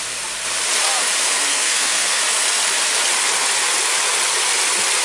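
Bigăr waterfall's water falling in thin streams from a mossy travertine overhang into the pool below, a steady rushing splash that gets louder about half a second in.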